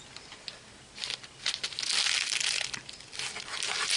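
Clear plastic packet of sequins crinkling as it is handled and flexed in the hands, in irregular crackles that start about a second in and are loudest around the middle and near the end.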